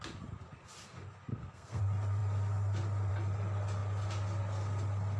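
Tyre changer's turntable motor running with a loud, steady low hum that starts about one and a half seconds in, as the tyre is worked onto the rim. Before it come clunks and knocks of the tyre and wheel being handled on the machine.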